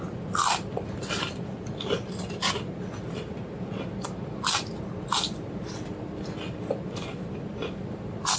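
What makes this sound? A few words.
potato chips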